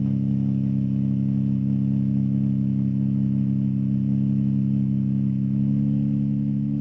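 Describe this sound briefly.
Hyundai Azera V6 with a custom exhaust idling after a cold start, a steady low note from the tailpipes.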